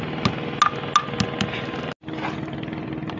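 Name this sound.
knife chopping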